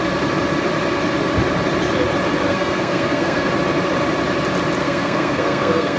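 A Bullard vertical turret lathe running: a steady mechanical hum with a thin, even whine over it.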